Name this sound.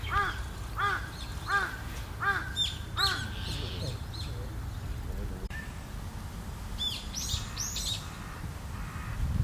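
bird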